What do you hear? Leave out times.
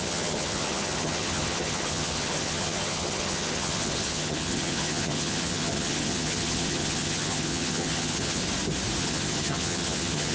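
BR Standard Class 7 steam locomotive letting off a steady loud hiss of escaping steam.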